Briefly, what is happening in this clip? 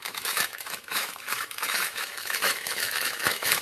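Thin clear plastic bag crinkling as it is pulled off and unwrapped from a spare shoulder strap.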